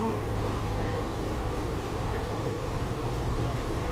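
Honey bees buzzing in a steady, even hum around an opened hive.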